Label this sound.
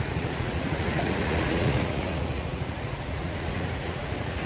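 wind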